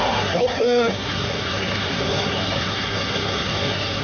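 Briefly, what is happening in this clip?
A small engine running steadily at an even speed, with a man's short exclamations over it.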